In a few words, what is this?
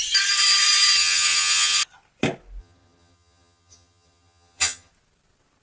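electric screwdriver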